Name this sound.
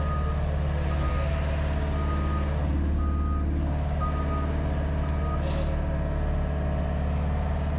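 reversing alarm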